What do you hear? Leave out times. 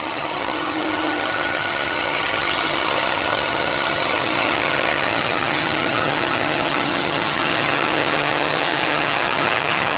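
Boeing 787-8's turbofan engines at takeoff power.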